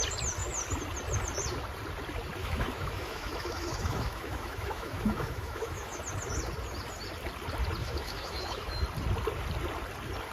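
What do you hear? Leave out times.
River current flowing steadily past the bank. A high trill of quick repeated notes recurs several times over it.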